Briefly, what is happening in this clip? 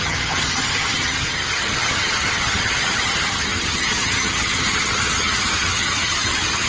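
A steady machine hum under a constant hiss, with no clear strokes or rhythm.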